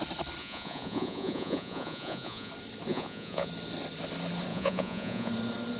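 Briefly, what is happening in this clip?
A pressurized detailing jet hissing steadily, with scattered light clicks and knocks over it.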